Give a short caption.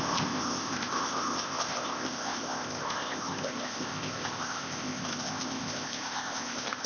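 Floodwater splashing and rushing against the side of a vehicle as it drives through a flooded street, with the vehicle's engine humming steadily underneath.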